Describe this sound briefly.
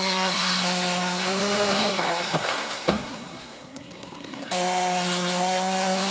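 Two-stroke chainsaw running at full throttle in several long stretches while cutting willow limbs.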